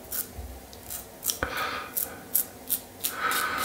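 Rex Supply Ambassador double-edge safety razor with a Wizamet blade cutting stubble through lather on the upper lip: a quick series of short, faint scraping strokes.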